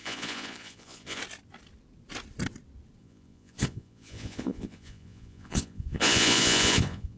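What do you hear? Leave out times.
Scattered clicks, knocks and rustling from hands handling tools and materials.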